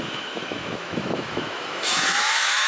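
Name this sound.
steam turbine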